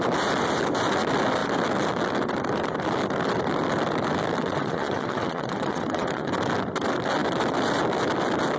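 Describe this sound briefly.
Strong storm wind buffeting the phone's microphone over heavy surf breaking on a rocky shore.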